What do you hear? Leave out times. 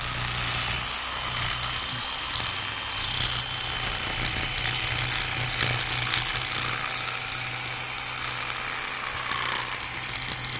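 Electric fillet knife running steadily, a buzzing hum with a thin high whine, as its blades saw a fillet off a small bass.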